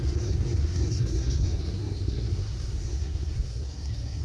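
A steady low rumble, with a high, continuous twittering of a flock of swiftlets circling overhead.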